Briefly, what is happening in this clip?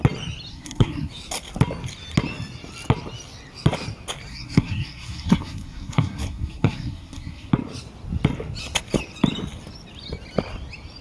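A basketball dribbled on an outdoor asphalt court, each bounce a sharp slap.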